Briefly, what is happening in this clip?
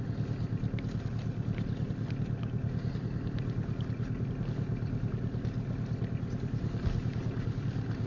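Small outboard motor on an inflatable dinghy running steadily, with a fast even pulse.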